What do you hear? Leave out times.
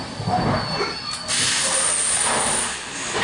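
Electric commuter train standing at a platform, heard from inside the carriage: a few knocks.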